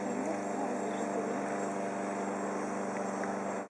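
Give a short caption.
A swarm of honeybees buzzing: a steady, many-toned drone.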